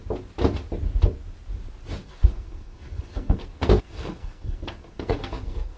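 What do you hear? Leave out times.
Steamed rice-flour dumpling dough being kneaded inside a cotton cloth on a stainless steel worktop: irregular dull thumps and knocks as the lump is pressed and pushed against the metal.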